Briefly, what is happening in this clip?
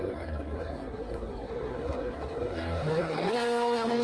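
Steady motor-like hum from running machinery.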